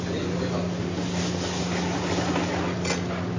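Commercial kitchen background: a steady low hum with a faint hiss, and a few clinks of metal spoons and ladles against pans, the clearest about two and a half seconds in.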